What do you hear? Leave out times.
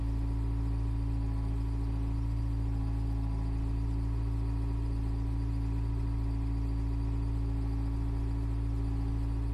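JCB backhoe loader's diesel engine running steadily under way, heard from inside the cab: a constant low rumble with a steady whine over it.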